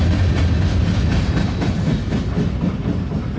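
Freight train cars rolling past close by: a steady low rumble of wheels on rail, with repeated clacks from the wheels going over rail joints.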